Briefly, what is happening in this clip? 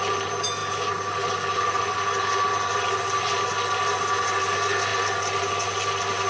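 Electric motor on a home-built milling machine running steadily under power, driving a V-belt and pulley, with an even hum and a steady whine.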